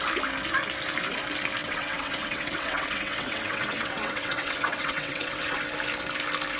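Water pouring into a koi pond from an inflow pipe and splashing, a steady rush with a low steady hum underneath.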